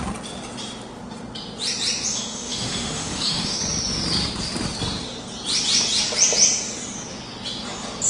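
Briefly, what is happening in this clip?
A flock of Gouldian finches making many short, high chirping calls that overlap one another, with now and then a brief flurry of wing flaps as a bird flits between perches.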